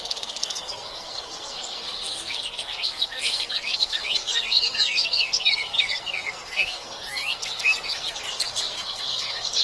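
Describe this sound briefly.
American goldfinches twittering: a continuous run of quick high chirps and trills.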